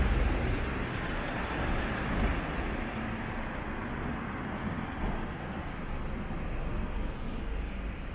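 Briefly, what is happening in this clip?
Road traffic.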